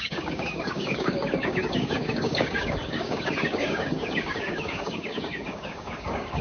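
A flock of young chicks peeping continuously, many short overlapping cheeps.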